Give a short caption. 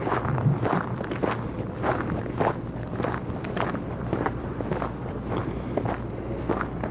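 Footsteps crunching on a dry dirt and gravel path at a steady walking pace.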